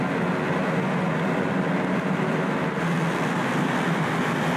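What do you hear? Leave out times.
A pack of flat-track racing motorcycles revving on the line for a restart.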